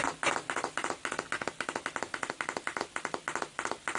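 Fingernails tapping and flicking the pins of a bamboo paddle hairbrush: a quick, soft run of wooden clicks, about seven a second, that stops near the end.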